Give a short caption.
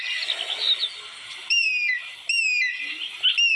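Birds calling in the open.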